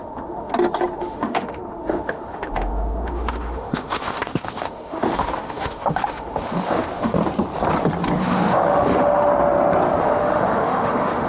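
Short clicks and knocks of a police officer handling controls and gear in the driver's seat of a parked Ford patrol car and getting out. About seven and a half seconds in, the sound opens up into the louder, steady noise of road traffic outdoors.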